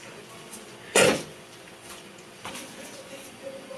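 A wooden spoon knocks once, sharply and loudly, against a large metal soup pot about a second in, during stirring of a full pot of thick soup.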